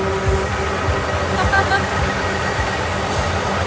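Semi-truck air horns sounding in held, steady tones over the noise of a crowded street.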